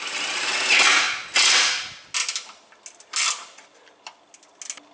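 A hand-held power tool runs in two bursts, undoing the fasteners that hold the car's front intercooler, followed by several short clicks and clatters of tool and parts.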